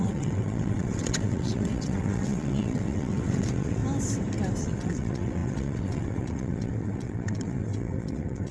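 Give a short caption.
Road noise heard from inside a moving car: a steady low rumble of tyres and engine.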